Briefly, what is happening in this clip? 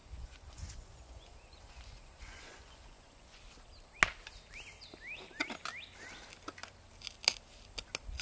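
A short-handled pick chopping and scraping into dirt and small rocks: irregular knocks.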